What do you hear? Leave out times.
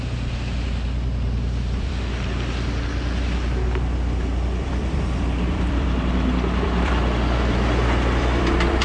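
Mercedes-Benz MB Trac 1600 tractor's diesel engine running while driving, heard from inside the cab with the roof hatch open.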